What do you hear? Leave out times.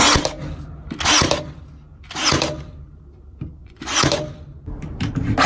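Battery-powered nailers firing into wood.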